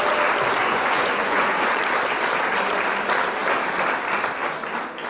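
Crowd applause, steady clapping that fades out near the end.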